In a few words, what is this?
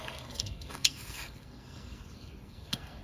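turkey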